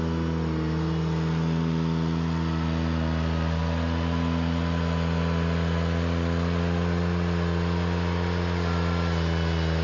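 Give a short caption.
Ventrac 4520 compact tractor's engine running steadily under work.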